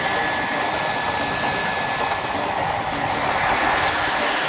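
RC helicopter powered by a JetCat PHT-3 kerosene turbine, in flight: a steady turbine whine over the rushing noise of the spinning rotors.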